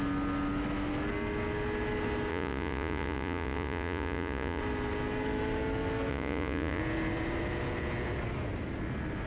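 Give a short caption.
2024 Ski-Doo MXZ X-RS 850 E-TEC snowmobile under way, its two-stroke twin engine running steadily near 5200 rpm, with a whining note that drifts up and down as the sled's speed changes.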